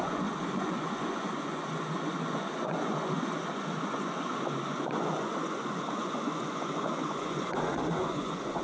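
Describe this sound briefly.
A small rocky river rushing over stones, a steady wash of water, with wind buffeting the microphone at times and occasional light clicks.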